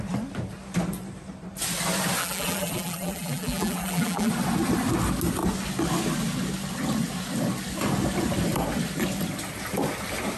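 Kitchen knife cutting raw guinea fowl on a wooden cutting board: scattered sharp knocks of the blade striking the board, the loudest about eight and a half seconds in, over a steady hum and hiss that rises about one and a half seconds in.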